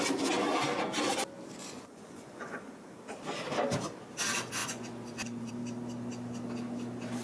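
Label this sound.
toaster oven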